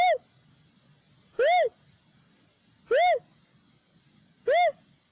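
Cuckoo-dove (uncal) calling: a loud single whooping note that rises and falls in pitch, repeated four times about every one and a half seconds, with a short lower note near the end.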